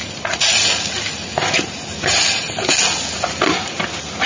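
Dry fruits tipped into a steel pan of gram flour (besan) frying in hot oil: sizzling in a few short spurts, with several sharp taps of the container or spoon on the pan.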